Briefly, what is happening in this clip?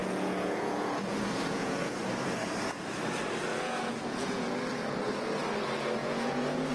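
A field of super street stock cars racing around a dirt oval, several engines running hard at once. Their pitches rise and fall as the cars pass and go round the track.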